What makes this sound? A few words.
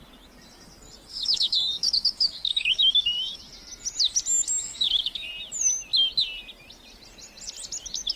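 songbird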